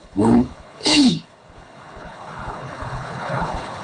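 A man's voice in two short utterances within the first second and a half, the second ending in a sharp hiss. After that comes an even background noise that slowly grows louder.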